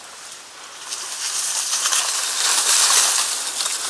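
Leaves and grass rustling and brushing as someone pushes through dense vegetation: a steady hiss that builds from about half a second in and is loudest near the end.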